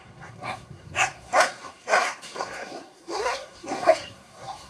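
A dog barking repeatedly, short barks about two a second.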